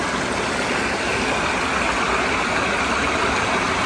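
Shallow creek water running over and around rocks close by, a steady even wash.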